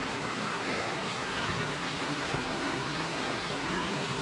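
Steady rush of water flowing through a concrete creek spillway.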